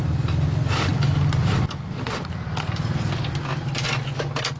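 Scattered light clicks and scrapes of a TV circuit board and its wires being handled and seated in a plastic cabinet tray, over a steady low hum that drops a little about two seconds in.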